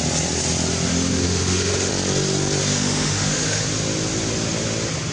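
A motor vehicle's engine running close by, a steady low hum that grows louder about halfway through and then fades again.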